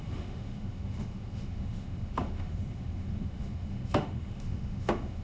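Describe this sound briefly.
Kitchen knife slicing the skin off a squash, its blade knocking sharply on the cutting board about fifteen times at uneven intervals. A steady low hum runs underneath.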